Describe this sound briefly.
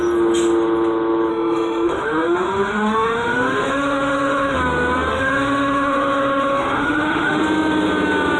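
Cummins ISL diesel engine of a 2007 Gillig Low Floor bus, heard from inside the cabin, with its odd 'funky' tone from an engine fault.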